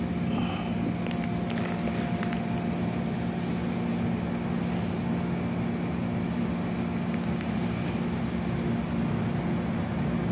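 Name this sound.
traffic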